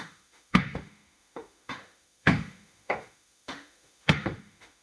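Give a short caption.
Tennis ball struck with a racket and rebounding off the walls and floor of a small bare room.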